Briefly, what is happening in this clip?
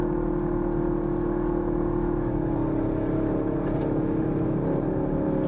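Engine of a 1000 cc sport side-by-side (UTV) running under steady throttle at trail speed, recorded onboard. Its pitch dips and picks back up a few times as the driver eases off and gets back on the throttle.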